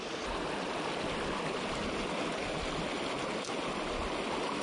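Shallow mountain creek rushing over rocks and fallen logs in a riffle: steady water noise. A single sharp click about three and a half seconds in.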